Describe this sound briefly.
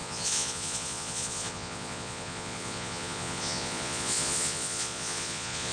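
Stick arc welding on the tube joints of a motorcycle sidecar frame.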